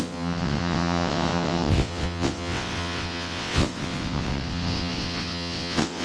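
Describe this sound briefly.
Aerial firework shells bursting in quick succession in a fireworks display.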